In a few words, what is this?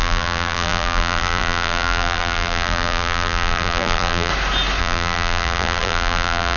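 vehicle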